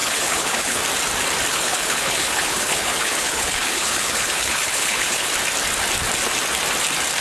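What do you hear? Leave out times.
Steady rain falling on an asphalt road and a puddle: an even, unbroken hiss of drops.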